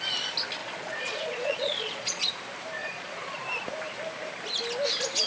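Several birds calling: short high chirps and whistled glides scattered through, with lower wavering notes in between, over a steady background hiss.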